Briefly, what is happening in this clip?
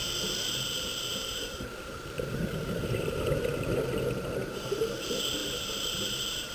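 Scuba diver breathing underwater through a regulator.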